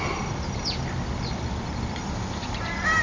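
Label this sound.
bird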